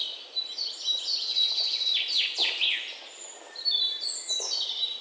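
Songbirds singing: a busy run of high chirps, trills and quick downward-sweeping whistles, thickest in the middle and thinning near the end.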